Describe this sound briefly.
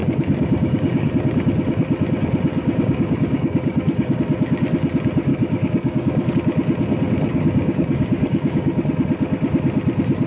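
Outrigger fishing boat's small engine running steadily with a fast, even putter.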